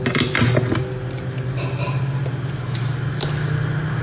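A quick cluster of sharp clicks and taps in the first second and one more click about three seconds in, over a steady low hum.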